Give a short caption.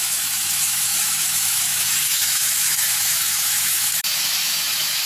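Marinated chicken pieces sizzling as they fry in a little oil on a flat tawa.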